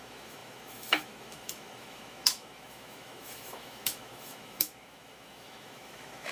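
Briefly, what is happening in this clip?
Scattered sharp taps and clicks as a raw isaki (grunt) fillet is handled on a wooden cutting board.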